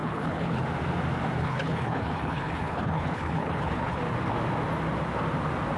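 Steady low rumble with a hiss over it: city background noise.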